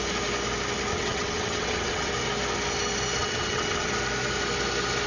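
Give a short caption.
A motor or engine running steadily at an even pace, with a constant hum.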